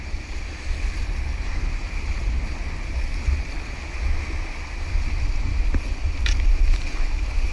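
River whitewater rushing and churning close around a small kayak running a rapid, with a steady low rumble underneath. There is a brief sharp knock about six and a half seconds in.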